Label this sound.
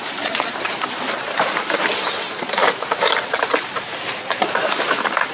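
monkey movement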